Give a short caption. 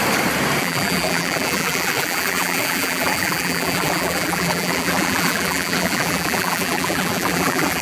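Small sea waves washing and lapping over shore rocks.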